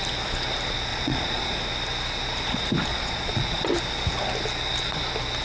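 A hooked flathead catfish splashing at the water's surface as it is brought in on the line: a few short, irregular splashes, the strongest about 3 and 4 seconds in. A steady high insect trill runs underneath.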